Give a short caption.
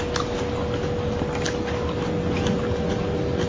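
Soft, scattered clicks and smacks from eating and handling cut fresh fruit.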